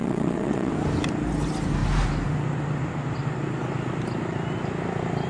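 Horn of a Red Komodo high-speed EMU train sounding as a steady low, multi-toned blast that holds through the whole stretch. Gusts of wind buffet the microphone, the stronger one about two seconds in, and a few small bird chirps come near the end.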